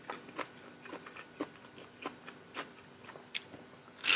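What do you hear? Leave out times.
Close-miked chewing and crunching of a mouthful of fresh greens with eggplant-chili dip, with many small wet mouth clicks.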